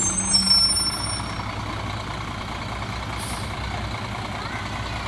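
Garbage truck's brakes squealing high for about the first second, then its diesel engine running with a steady low rumble.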